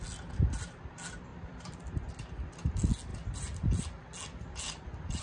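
Hand ratchet clicking in short, irregular runs as the cylinder head nuts of a VW 1600cc air-cooled engine are snugged down lightly, with a few dull knocks of metal on the engine.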